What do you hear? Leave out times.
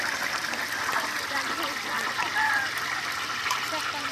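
Battered onion fritters (piaju) sizzling steadily in a wok of hot oil, with voices chatting in the background.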